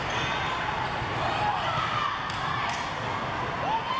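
Steady echoing din of a busy indoor volleyball hall: many voices blended together, with volleyballs smacking on hands and the hardwood floor, including two sharp knocks about two and a half and three seconds in.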